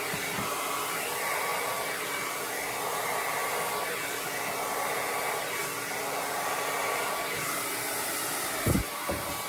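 A hand-held hair dryer running steadily with a faint whine, blowing air onto wet pour paint. Two short thumps come about eight and a half seconds in.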